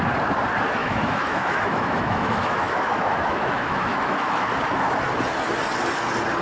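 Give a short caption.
Steady noise of a moving vehicle, an even rush with no clear engine note and no sudden events.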